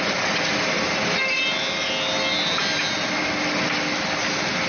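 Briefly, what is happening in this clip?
Woodmaster WM-D200BF two-head CNC tenoning machine running: electric motors hum with a few steady tones while its spinning bristle brush wheels and heads work small wooden parts, a dense whirring, rasping noise.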